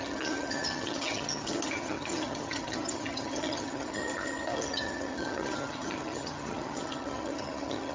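Mushroom Manchurian balls deep-frying in hot oil: a steady sizzle with many small crackles and pops.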